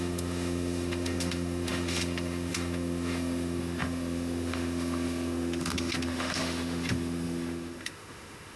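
Scattered light clicks and knocks of hunting gear being handled, over a steady low hum of several held tones that cuts off about seven and a half seconds in.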